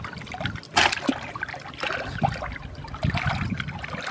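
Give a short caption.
Hands sloshing and splashing through shallow muddy water, groping along the bottom for fish, in irregular swishes with a few sharper splashes.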